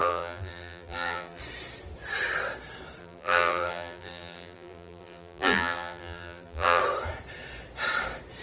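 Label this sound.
breathing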